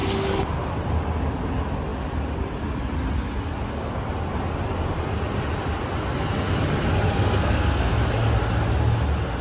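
City traffic noise in a pedestrian underpass: a steady low rumble of passing vehicles that swells from about six and a half seconds in.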